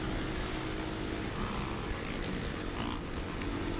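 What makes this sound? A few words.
dirt bike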